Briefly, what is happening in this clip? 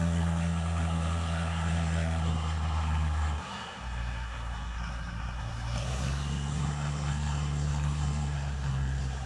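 Big turbocharged diesel engine of an old wheel loader running as the loader drives slowly, with a high turbo whistle that rises and falls with the engine speed.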